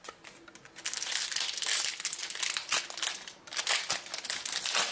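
Crinkling of a trading-card booster pack wrapper as it is opened: a dense run of sharp crackles that starts about a second in.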